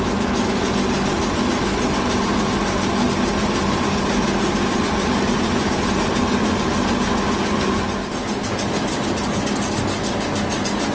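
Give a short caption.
Plastic-rope making machinery running: a steady machine hum.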